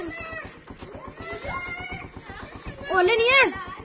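Short high-pitched vocal calls that rise and fall, without words, the loudest about three seconds in, over the steady low pulse of an idling engine.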